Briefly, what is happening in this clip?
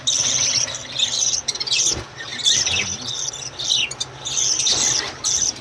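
A flock of budgerigars chattering nonstop, a dense mass of high chirps and warbles.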